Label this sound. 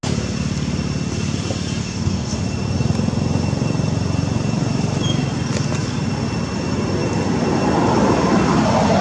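engine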